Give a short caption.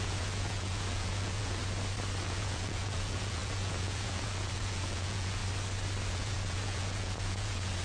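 Steady hiss with a low hum underneath and a few faint clicks: the background noise of an old black-and-white film's soundtrack.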